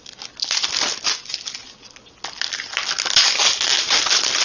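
Plastic shrink wrap on a Blu-ray case crinkling and tearing as it is cut open with scissors and pulled off. There is a short burst of crackling, a brief pause, then a longer, louder stretch of crinkling from about halfway in.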